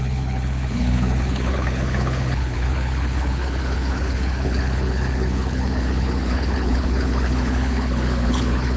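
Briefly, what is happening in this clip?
Diesel engine of heavy earthmoving machinery running steadily at an even pitch, its note shifting slightly a few times.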